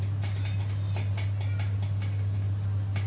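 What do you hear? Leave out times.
A steady low hum.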